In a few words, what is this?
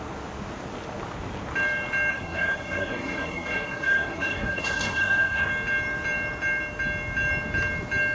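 crossing bell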